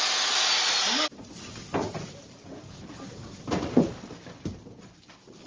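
Handheld angle grinder cutting, a loud high rushing noise that stops abruptly about a second in. After it, only faint scattered short sounds.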